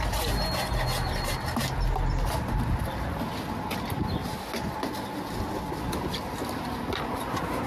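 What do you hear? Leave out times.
Street traffic: a road vehicle's engine rumbling nearby, swelling and easing as it runs.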